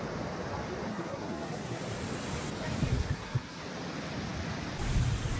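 Shallow mountain stream rushing over rocks and stepping stones, a steady wash of water noise, with wind buffeting the microphone in gusts about two and a half and four and a half seconds in.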